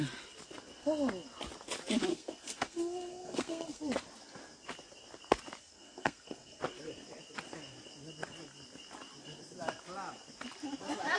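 Footsteps climbing stone steps on a forest trail: irregular soft scuffs and clicks of shoes on stone, with faint voices of other walkers in the background.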